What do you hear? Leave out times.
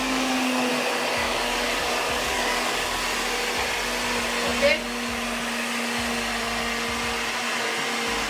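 Kitchen blender running steadily, mixing a thick pie batter of eggs, milk, oil and flour until smooth.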